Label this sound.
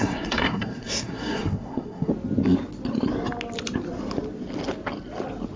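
mandarin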